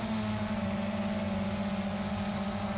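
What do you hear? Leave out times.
DJI Phantom 2 quadcopter's brushless motors and propellers whirring loudly, heard close up from the camera mounted on the drone. The pitch of the whir wavers up and down as the motors change speed to steer the drone.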